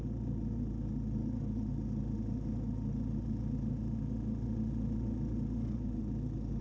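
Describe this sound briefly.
Three-wheeler ATV engine running steadily as the machine rides along.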